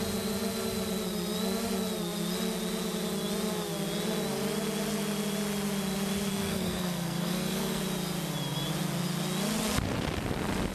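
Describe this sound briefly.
3DR Solo quadcopter's motors and propellers humming, the pitch wavering slightly as it manoeuvres.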